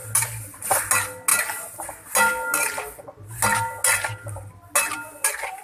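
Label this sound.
spatula and pan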